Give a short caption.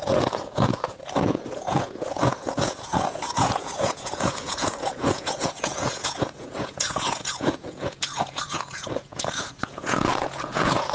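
Close-miked biting and chewing of packed freezer frost: many crisp crunches as pieces are bitten off and ground between the teeth.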